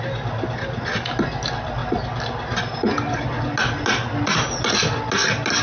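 Metal fork and spoon clinking and scraping against a ceramic dinner plate while rice is scooped up. A few separate clicks come first, then a quicker run of clinks in the second half, over a steady low hum.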